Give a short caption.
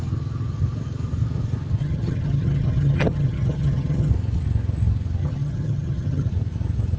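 Motorcycle riding at road speed, a steady low rumble of engine and road noise.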